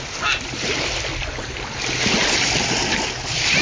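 Gentle waves washing on the shore, a steady hiss that grows louder a little after halfway.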